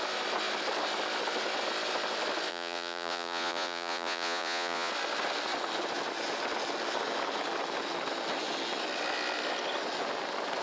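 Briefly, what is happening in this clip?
Motorcycle engine running steadily at cruising speed on the open road, mixed with heavy wind rush on the handlebar-mounted camera's microphone.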